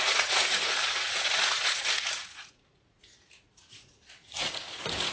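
Tissue paper crinkling and rustling as a wrapped item is unwrapped by hand for about three seconds, then a pause and a quieter rustle near the end.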